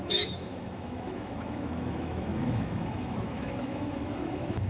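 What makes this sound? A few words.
traffic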